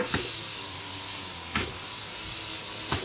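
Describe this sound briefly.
Shovel digging into soil, about ten irregular chops and scrapes over a steady hiss.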